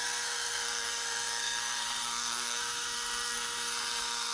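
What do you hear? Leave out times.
Scale Bell 47G radio-controlled model helicopter, its small engine and rotors running steadily as it hovers and manoeuvres low.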